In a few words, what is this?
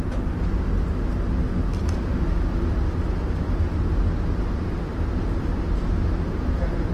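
pistol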